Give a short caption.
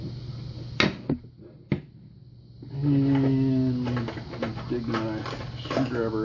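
Scattered small metallic clicks and taps as a precision screwdriver works a screw out of the back cam of a brass pin-tumbler lock cylinder, over a steady low hum.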